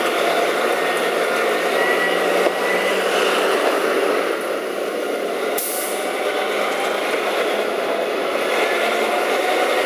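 Roll-off truck's diesel engine running steadily at the curb with its hoist raised and a dumpster tilted up on the frame. A short air hiss comes about five and a half seconds in.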